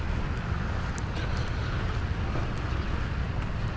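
Steady outdoor background noise with a low rumble and soft hiss.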